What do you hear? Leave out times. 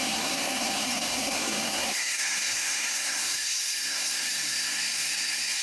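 Ninja Creami ice cream maker running its re-spin cycle, its motor-driven blade spinning through a pint of frozen ice cream base with a steady mechanical whir.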